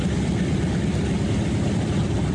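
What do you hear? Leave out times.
The radial engines of a Boeing B-17G Flying Fortress running at low taxi power: a steady, deep propeller drone.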